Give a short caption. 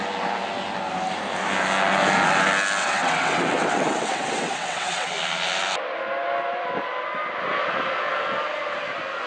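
Racing motorcycles at full throttle: first a few bikes pass with rising engine notes.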